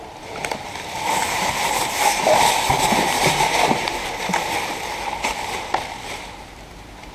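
Black plastic rubbish bag rustling and crinkling as gloved hands stuff and press it down, loudest in the middle, with scattered light clicks and a sharp click about five and a half seconds in.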